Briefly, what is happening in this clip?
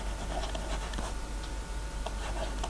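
Stylus writing on a tablet screen: a run of light taps and scratches over a faint steady hum.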